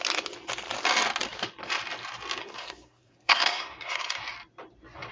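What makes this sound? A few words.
jewelry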